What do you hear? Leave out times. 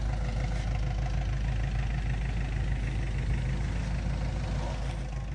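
Tractor and pickup engines running under load while the tractor tows the mud-stuck RAM 1500 out.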